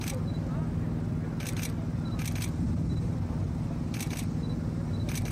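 DSLR camera shutters firing five single shots at uneven intervals, each a sharp double click, over a steady low background rumble.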